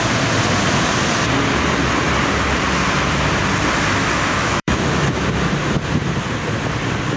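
Kohler SDMO diesel generator set running steadily: a constant low engine hum under a broad hiss, broken by a momentary gap about four and a half seconds in.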